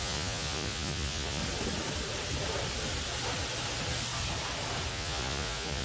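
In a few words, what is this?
pressure washer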